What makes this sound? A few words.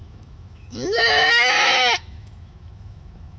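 goat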